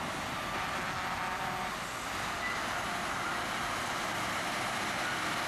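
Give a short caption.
Crawler bulldozer's diesel engine running steadily as it pushes soil.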